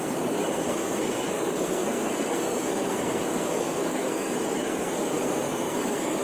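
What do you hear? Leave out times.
Waterfall plunging into a rock pool, a steady unbroken rush of falling water. A steady high-pitched cicada drone sits above it.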